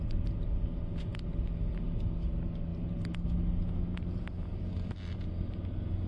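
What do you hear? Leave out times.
Car engine and tyre noise heard from inside the cabin while driving: a steady low rumble with a constant hum and a few scattered light ticks.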